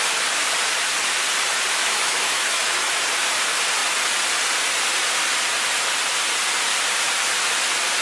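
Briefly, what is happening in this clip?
Waterfall: a steady, even rush of falling water that holds the same level throughout, with no pitch to it.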